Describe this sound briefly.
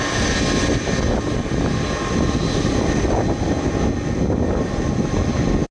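Jet engines of a FedEx Airbus widebody freighter on the runway: a steady rumble with a faint high whine.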